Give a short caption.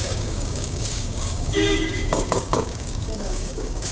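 Fried rice sizzling in a hot nonstick wok as it is stirred and tossed with a spatula, with several scrapes and knocks of the spatula against the pan.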